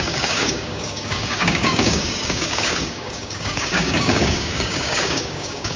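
Automatic two-head paper lunch box forming machine running, a steady mechanical clatter and hiss whose high end thins briefly about every two and a half seconds.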